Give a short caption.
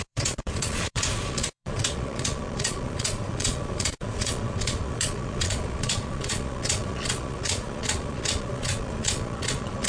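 3D-printed plastic tourbillon escapement ticking: a faint, quick, even run of small plastic clicks as the balance wheel swings and the escape wheel steps round under hand tension on the gear.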